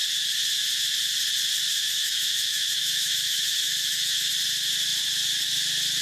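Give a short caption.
A dense chorus of insects: one steady, high-pitched drone that holds at an even level without a break.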